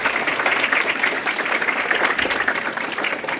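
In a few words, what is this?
applause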